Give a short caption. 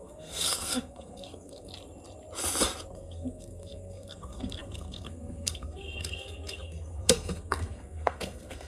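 A person eating a forkful of 3x spicy instant noodles.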